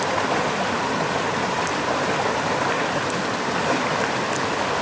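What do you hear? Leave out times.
Steady rush of running stream water, with a few faint light clicks here and there.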